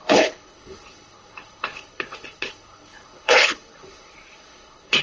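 Metal palette knife scraping cream out of a steel bowl and spreading it on a cake: three short scrapes, the first about a third of a second in and the loudest, one past halfway and one near the end, with faint soft ticks between.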